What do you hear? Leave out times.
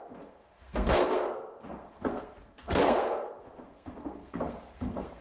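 Latex party balloons bursting one after another as they are stomped underfoot.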